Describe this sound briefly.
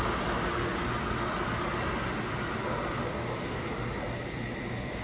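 New York City subway train running away along the express track, its rumble and rail noise fading steadily.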